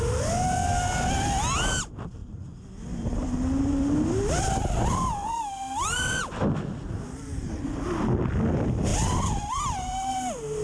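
FPV quadcopter's T-Motor brushless motors and propellers on a 6S battery: a loud whine that swoops up and down in pitch with the throttle, dropping away briefly about one and a half seconds in before climbing again, over a rough rushing noise.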